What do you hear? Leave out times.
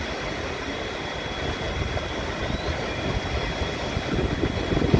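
Strong wind buffeting the microphone in gusts.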